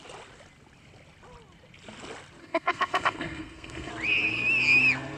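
A quick string of about six loud, sharp calls, then a steady high whistle lasting about a second. Under them, a jet ski's engine hums low and far out on the water.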